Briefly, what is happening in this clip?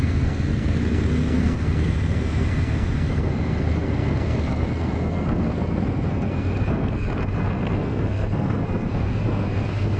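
Kawasaki Z900's inline-four engine pulling at low road speed.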